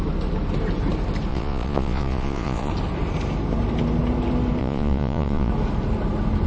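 Low rumble of wind buffeting the microphone, with faint muffled hoofbeats of a horse cantering on a soft rubber-chip arena surface; a faint steady hum comes in about three and a half seconds in.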